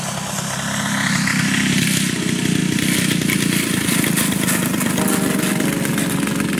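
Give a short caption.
OS 61cc two-stroke petrol engine and propeller of a large radio-control P-51D Mustang model.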